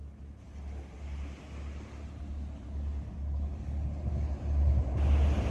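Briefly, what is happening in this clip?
Sea waves breaking and washing in.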